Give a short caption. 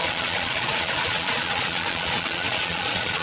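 Vertical band sawmill running steadily as it saws mahogany: a machine hum with several held tones over the hiss of the blade.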